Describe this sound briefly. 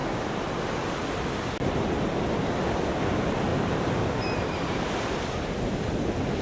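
Ocean surf washing ashore: a continuous rush of waves that swells louder as each wave breaks, several times over.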